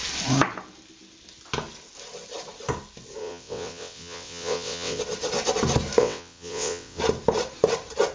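Wooden spoon stirring flour into melted butter in a saucepan to make a roux: irregular scrapes and knocks of the spoon against the pan. A steady sizzle at the start stops abruptly under half a second in.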